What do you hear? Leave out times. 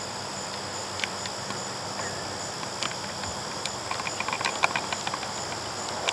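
A steady chorus of crickets and other insects, several high, even trills sounding together, one of them pulsing.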